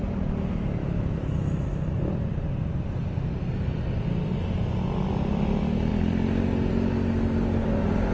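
Motor scooter engine running at cruising speed under heavy wind rumble on the microphone. The engine note rises and falls slightly about halfway through.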